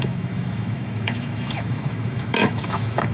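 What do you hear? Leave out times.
A boning knife clicks and taps against a plastic cutting board while fat is trimmed from a raw brisket.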